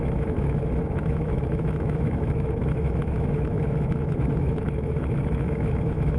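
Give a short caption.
Large urethane skateboard wheels (3DM) rolling fast on coarse asphalt, picked up by a camera mounted right under the board: a steady, unbroken roar with a constant hum underneath.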